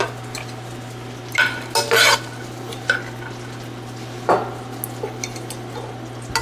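Wooden and metal spoons scraping a sauté pan and clinking on a ceramic plate as risotto and sautéed vegetables are spooned out: a handful of short, scattered scrapes and clinks over a steady low hum.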